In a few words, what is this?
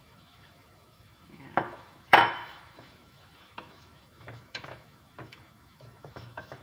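frying pan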